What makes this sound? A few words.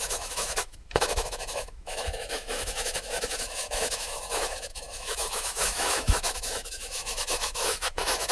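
pencil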